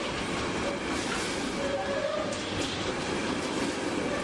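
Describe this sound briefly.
Container freight train passing close by, a steady rumble of wagons with the clatter of wheels over rail joints and short, scattered wheel squeals.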